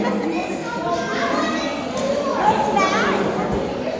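Children's voices and chatter in a large hall, with a couple of rising high-pitched calls.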